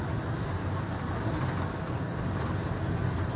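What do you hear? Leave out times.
Steady engine and road noise of a sugarcane truck heard from inside its cab while it drives.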